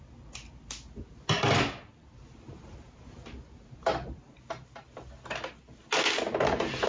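Scissors and fabric being handled on a sewing table: a few light clicks and a loud clack of the steel scissors about one and a half seconds in, then a couple of seconds of sweatshirt fabric rustling and sliding near the end as the jacket is pushed into place under the sewing machine's presser foot.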